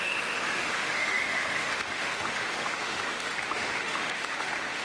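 Large audience applauding steadily, many hands clapping at once, with a whistle gliding over the clapping in the first second or so.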